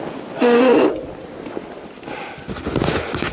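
Camera handling: a short pitched sound about half a second in, then two sharp clicks close together about three seconds in as the action camera is moved and re-aimed.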